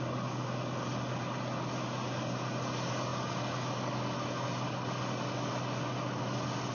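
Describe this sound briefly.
New Holland Clayson 8070 combine harvester cutting and threshing barley.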